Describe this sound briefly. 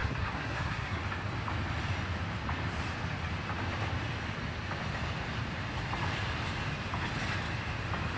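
Double-stack intermodal freight train's loaded well cars rolling past: a steady noise of steel wheels on rails.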